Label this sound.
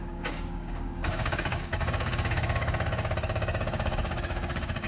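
jackhammer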